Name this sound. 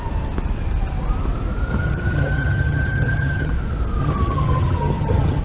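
siren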